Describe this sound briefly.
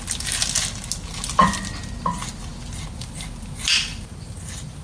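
Kitchen scissors snipping through raw pork belly slices over a stainless steel pot.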